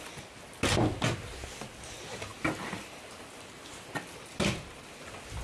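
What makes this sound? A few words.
water bottle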